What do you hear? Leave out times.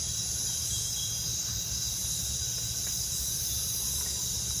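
Steady high-pitched chorus of night insects such as crickets, over a low steady hum, with a few faint clicks.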